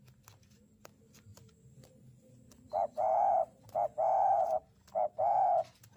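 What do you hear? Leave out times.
Spotted dove cooing its repeated territorial challenge call ('narung'), the call it gives seeking a rival. The cooing comes in three bouts of about six to eight evenly spaced notes each.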